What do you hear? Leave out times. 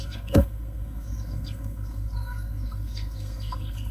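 Small birds chirping now and then over a steady low hum, while a dog chews and picks at flatbread with small soft crunches.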